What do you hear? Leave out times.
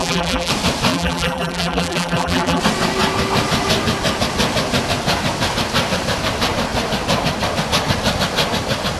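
Steam locomotive working a passenger train past at speed, a rapid, even beat of exhaust and wheel clatter over a steam hiss, fading as it draws away.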